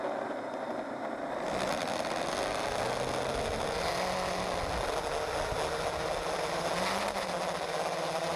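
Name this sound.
quadcopter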